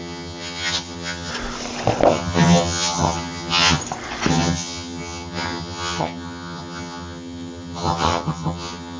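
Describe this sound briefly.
Boston terrier playing with a tennis ball and a squeaky toy, giving short dog sounds.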